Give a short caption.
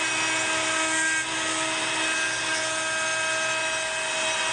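CNC router spindle running at steady high speed while its 60-degree V-bit carves a wooden plaque. It makes a loud, unbroken whine of several steady pitches over the hiss of the bit cutting wood.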